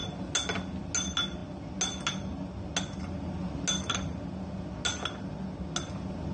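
A white ceramic spoon clinks against the side of a ceramic bowl, one or two ringing clinks a second, as it stirs sugar into the liquid around the squash balls.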